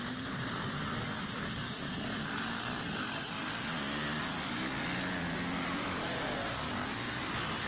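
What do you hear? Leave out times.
A pack of off-road motorcycles revving hard and accelerating away from a mass race start, many engines at once rising and falling in pitch.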